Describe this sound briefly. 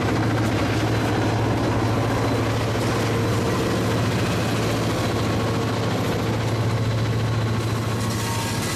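EMD diesel freight locomotives, led by an EJ&E SD38-2 with its Roots-blown 16-cylinder 645 engine, running under power with a steady low engine drone.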